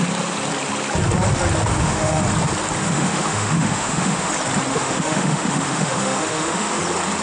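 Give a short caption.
Shallow river running over stones in a rocky riffle, a steady rushing ripple.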